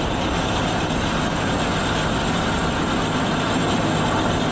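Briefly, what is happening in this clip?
ATV engine running steadily while it tows a small box manure spreader whose beaters are throwing manure out the back.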